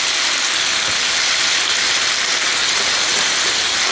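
Beef steaks sizzling steadily on an electric tabletop grill plate.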